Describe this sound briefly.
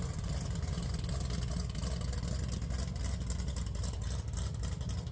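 Classic Chevrolet Chevelle muscle car's engine, a loud, deep, steady rumble as the car rolls slowly past.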